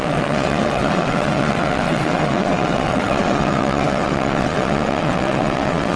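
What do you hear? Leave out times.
Steady rumble and hum of a large container ship's machinery as the vessel passes close by.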